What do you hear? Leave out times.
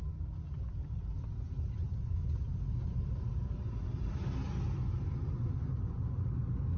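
Steady low rumble of a Fiat 500's engine and tyres, heard inside the cabin while driving slowly.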